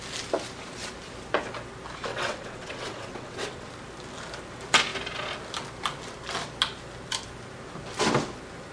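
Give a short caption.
Clear plastic packaging crinkling and crackling in short, scattered spells as a figure is unwrapped by hand.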